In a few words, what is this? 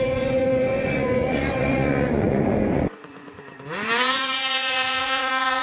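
snowmobile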